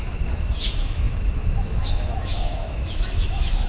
Minde Park, Zhonghe Dist. - Walking through the park
Walking through the park, sound of the birds, traffic sound, Child
Zhonghe District, 國光街215巷24弄10號, April 2017